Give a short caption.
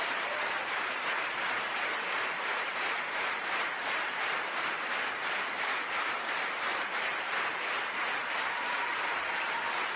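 Large theatre audience applauding an ovation, the clapping falling into a steady beat in unison.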